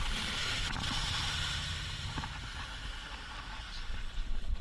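Speedboat running fast through a turn: a steady rush of water and wind noise from the churning wake. There is a knock about a second in, and the rush grows louder near the end.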